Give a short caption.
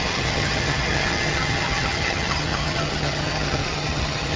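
Motorcycle riding at a steady speed: a constant engine drone under an even rush of wind and road noise, with a faint steady whine running through it.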